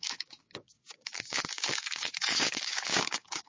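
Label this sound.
card pack wrapper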